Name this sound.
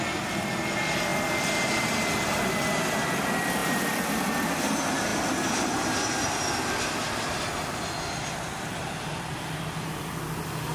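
jet engine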